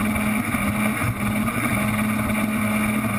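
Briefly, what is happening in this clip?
2007 Sea-Doo RXT personal watercraft's engine running hard under the onboard camera.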